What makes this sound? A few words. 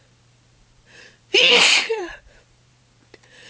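sneeze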